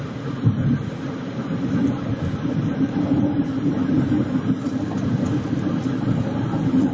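Car engine and road noise while driving, a steady low rumble that grows a little louder about one and a half seconds in, with two thumps about a second apart near the start.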